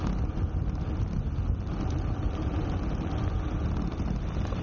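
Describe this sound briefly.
Steady wind rush buffeting the bike-mounted action camera's microphone as a gravel bike coasts downhill, with a deep, even rumble.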